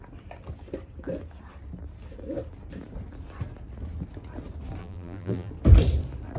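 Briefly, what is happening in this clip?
Two dogs, a German Shepherd and a black dog, licking and chewing food off a gloved hand, with small scattered smacking sounds.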